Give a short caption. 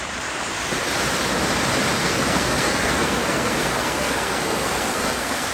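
Water splashing and sloshing as a Tesla Cybertruck's tyres plough through a muddy trail puddle.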